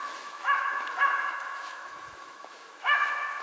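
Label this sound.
dog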